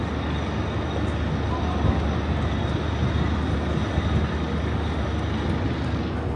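Steady low rumble of city traffic in the open air, with no single event standing out.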